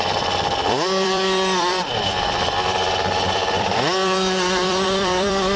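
50cc motocross bike engine revving hard twice: the pitch climbs quickly about half a second in, holds high for about a second and drops, then climbs again about three and a half seconds in and holds for about two seconds before falling back.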